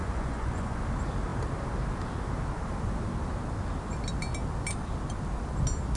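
Steady low outdoor background rumble with no shot fired, and a few faint high ticks in the second half.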